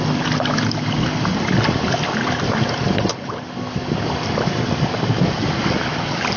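Pond water splashing and lapping as koi jostle at the surface around a hand dipped in the water, with many small splashes and one sharper knock about three seconds in.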